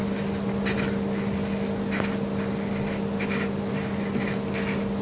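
Scissors cutting through black nylon belt webbing: faint, scattered snips and scraping, with one sharper click a little over one and a half seconds in, over a steady low hum.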